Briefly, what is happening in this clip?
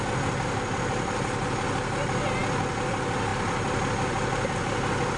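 Steady drone of a fire engine's diesel engine and pump running to supply the hose lines.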